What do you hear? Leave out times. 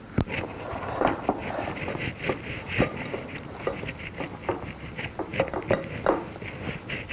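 Spoon scraping and tapping against a glass Pyrex dish as mashed orange-flesh sweet potato is spread in it: a steady run of small clicks and soft scrapes.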